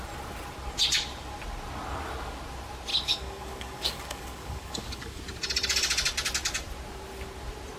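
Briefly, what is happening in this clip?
Eurasian tree sparrows dust-bathing in gravel: a few short, sharp chirps.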